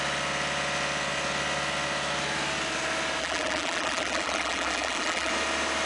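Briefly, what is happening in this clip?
Center-pivot irrigation pump unit running steadily with a loud humming, vibrating drone. The owner suspects the hum means the hydraulic pump is working under extreme pressure after a burst hydraulic line was repaired.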